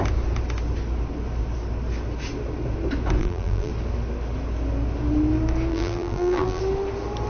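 Seibu 2000 series electric commuter train running, heard from inside the car: a steady low rumble with sharp clicks from the wheels and rails. About halfway through, a motor whine starts and climbs steadily in pitch as the train picks up speed.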